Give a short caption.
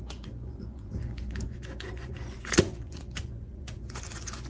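Scattered small clicks and crackles over a low steady hum.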